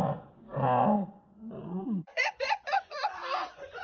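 Deep, hearty laughter in long bouts, then, after an abrupt cut about two seconds in, higher-pitched laughter and chatter.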